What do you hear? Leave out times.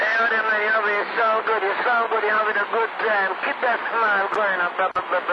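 Another station's voice received over a CB radio and heard through its speaker, thin and narrow-band.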